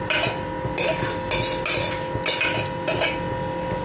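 A metal spoon clinking and scraping against bowls, about ten sharp knocks, as chopped mango is tipped into custard and stirred in.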